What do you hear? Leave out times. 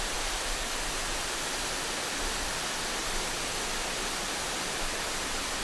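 Steady rushing of a cascading waterfall, heard up close.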